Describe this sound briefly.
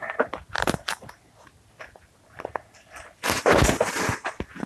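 Irregular light clicks and knocks.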